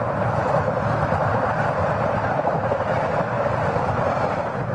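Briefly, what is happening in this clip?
Indian Railways Bhuj Dadar Express approaching and passing close along a station platform at speed.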